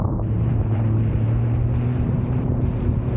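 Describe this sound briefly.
Jet ski engine running at a steady speed while riding over the water, with wind buffeting the microphone.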